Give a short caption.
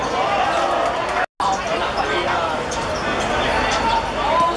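Five-a-side football on a hard outdoor court: players and onlookers shout and call out while the ball is kicked and thuds on the surface.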